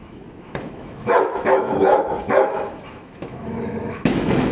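Rottweiler barking: a quick run of barks from about a second in, then a rougher, noisier burst near the end.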